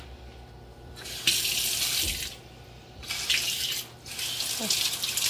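Kitchen faucet running into a stainless steel sink, the flow of water starting and stopping several times as the single handle is worked. The newly replaced Glacier Bay cartridge is being tested.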